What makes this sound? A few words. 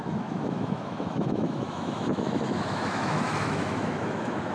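truck convoy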